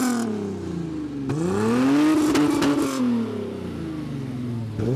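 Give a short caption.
Volkswagen Jetta's VR6 engine free-revving through a twin-tip exhaust while the car stands still: a run of about five quick throttle blips.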